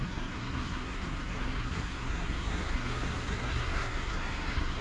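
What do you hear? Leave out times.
Street traffic.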